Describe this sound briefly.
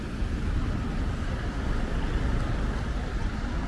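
Busy city street traffic: cars and buses passing close by.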